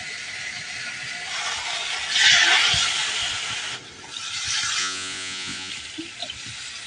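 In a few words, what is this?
frying pan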